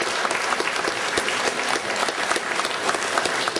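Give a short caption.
Audience applauding, a dense, steady mass of hand claps with a few voices mixed in.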